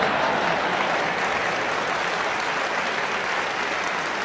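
Audience applauding, a dense steady clapping that eases off slowly.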